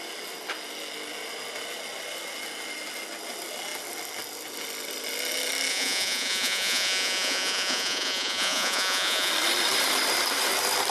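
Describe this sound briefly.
Model railway train running on the layout: the locomotive's small electric motor whines and hums, with scattered clicks from wheels over rail joints and points, including one sharp click.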